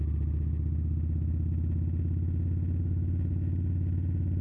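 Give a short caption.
2012 Victory Vegas 8-Ball's V-twin engine running at low street speed, heard from a handlebar-mounted camera.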